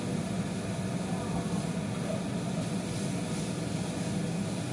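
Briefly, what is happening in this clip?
Broccoli sizzling in a hot pan.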